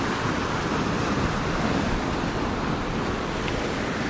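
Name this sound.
sea waves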